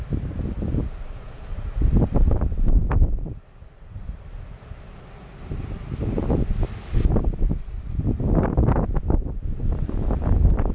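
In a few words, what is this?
wind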